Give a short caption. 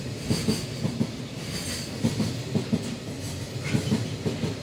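JR Freight EF510 electric locomotive and its long container freight train passing through at speed.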